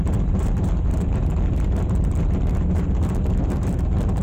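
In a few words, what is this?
car engine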